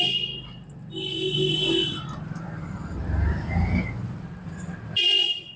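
A vehicle horn tooting three times: a short toot at the start, a longer one about half a second in, and another short one near the end, over a low street rumble.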